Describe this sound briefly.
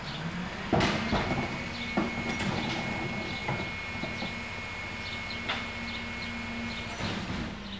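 Rear-loader garbage truck's engine speeding up to drive the hydraulic packer.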